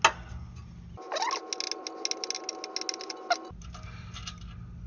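Hand ratchet clicking as a loosened exhaust manifold bolt is backed out: a couple of separate clicks, then a quick run of rapid clicks lasting about two seconds.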